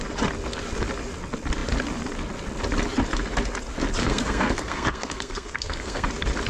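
Mountain bike riding down a rocky trail: the tyres run over stones and the bike clatters with many irregular knocks and rattles, over a steady low rumble.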